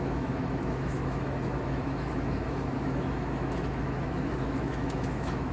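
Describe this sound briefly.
Steady cabin noise inside an airliner in flight: a constant low rumble of engines and rushing air with a steady low hum.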